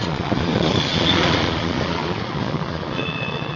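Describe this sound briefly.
Motorcycle engine running steadily while riding along a road, a continuous low rumble with a few brief passing sounds over it.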